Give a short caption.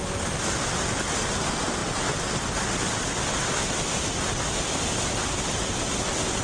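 Steady wind rushing over the camera microphone of a motorcycle at road speed.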